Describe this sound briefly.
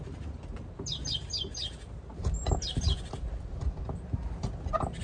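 Small songbird singing.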